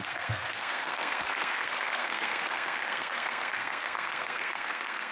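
Audience applauding: dense clapping from a large crowd that swells within the first second and holds steady, starting to thin out near the end.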